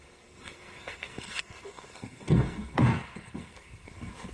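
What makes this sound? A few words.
car door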